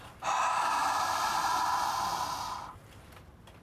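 A man breathing out hard through his open mouth, one long breath of about two seconds that fades at the end, so his breath can be smelled.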